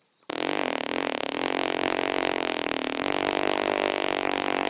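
A person imitating a KTM Duke motorcycle engine with his mouth: a continuous buzzing drone through pursed lips that starts about half a second in and holds a fairly steady pitch with slight wobbles, like an engine running.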